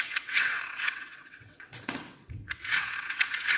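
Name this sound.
plastic bag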